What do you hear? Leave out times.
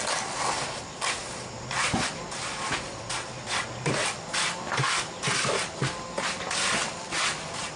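Masonry hand work on brick and cement mortar.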